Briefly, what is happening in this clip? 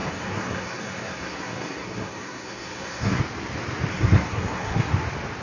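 Wind gusting across a phone microphone.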